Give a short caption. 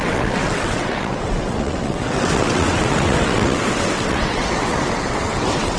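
Ocean surf washing and breaking against a rock ledge, with wind on the microphone.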